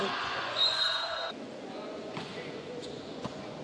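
Players and crowd shouting in a gymnasium as a volleyball rally ends, with a referee's whistle blown once about a second in. Then quieter hall noise with a few ball bounces on the court floor.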